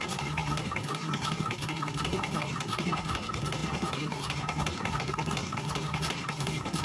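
TAKING TK-341N industrial sewing machine running at a steady speed, stitching fabric lining, with a rapid, even rhythm of needle strokes over the motor's hum.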